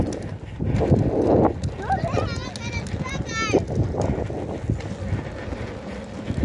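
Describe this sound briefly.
Outdoor movement noise on a phone microphone: uneven rumble and soft knocks from walking and the camera moving along the path.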